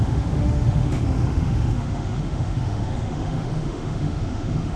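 Steady low rumble of a car's engine and tyres heard from inside the moving car's cabin, dropping a little about two seconds in.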